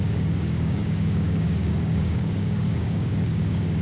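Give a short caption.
Light high-wing airplane's piston engine and propeller running steadily in level flight, a constant low drone heard from on board.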